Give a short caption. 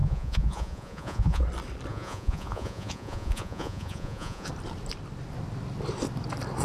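Close-up eating sounds: a person chewing and biting octopus and Khmer rice noodles, with many small wet clicks and smacks throughout.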